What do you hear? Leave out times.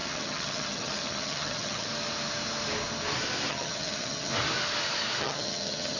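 Matsuura H.Plus-630 horizontal machining centre running a spindle-mounted Komet KomTronic head as its tool works inside the bore of a chucked workpiece: a steady machine whir with fixed hums.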